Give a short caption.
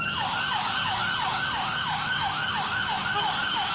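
Ambulance siren on an emergency response.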